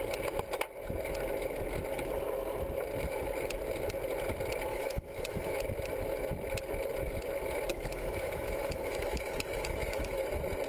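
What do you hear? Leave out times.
Steady riding noise picked up by a camera mounted on a moving bicycle: wind on the microphone and tyre noise on the road, dipping briefly a few times.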